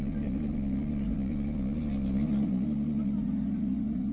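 Audi R8's V10 engine idling steadily, with a slight change in its low note about two and a half seconds in.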